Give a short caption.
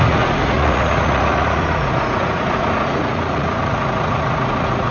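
HAMAC TS series compact crawler dozer running steadily as it drives and turns on its tracks, with occasional clanks and squeaks over the engine.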